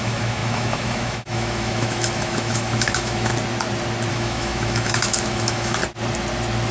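Typing on a computer keyboard: a few short runs of key clicks, about two and a half seconds in and again about four and a half seconds in, over a faint steady hum.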